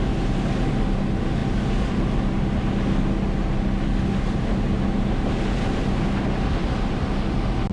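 A boat's engine running steadily under way, with wind on the microphone and water rushing past. The sound changes abruptly about seven and a half seconds in.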